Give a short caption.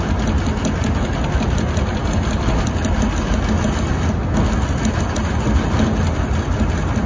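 Juki industrial single-needle sewing machine stitching through denim, running steadily with rapid needle strokes, with a few brief breaks.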